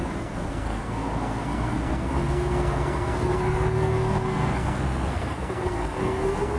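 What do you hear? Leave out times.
A dump truck's engine running as it pulls past on a wet street, its pitch rising slowly as it accelerates, over a steady hiss of rain and tyres on the wet road.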